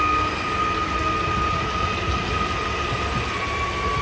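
Škoda 16Ev electric multiple unit moving past, its traction motors giving a steady high whine over a low rumbling noise; the whine drops slightly in pitch near the end.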